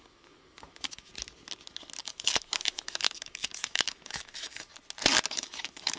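Foil wrapper of a Panini Prizm trading-card pack being torn and crinkled, amid quick small clicks of cards being handled. Two longer rustles come about five and six seconds in.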